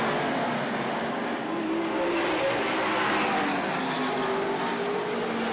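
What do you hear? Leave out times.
A pack of super late model race cars running laps, their V8 engines rising and falling in pitch as they accelerate and lift through the turns. The sound swells each time cars pass close by.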